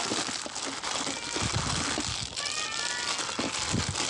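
Thin plastic bag crinkling and rustling in irregular bursts as a bagged hand works cooked rice in a plastic bowl.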